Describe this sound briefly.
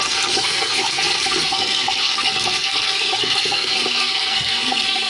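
Potato strips frying in oil in a metal pot over a wood fire.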